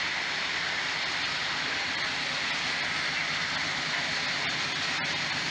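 Norfolk Southern GE diesel locomotive, working as a mid-train DPU, roaring at high throttle, loud and steady, over the rumble of tank cars rolling slowly past.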